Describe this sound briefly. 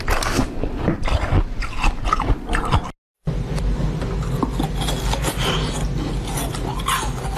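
Close-miked biting and crunching into frozen snacks.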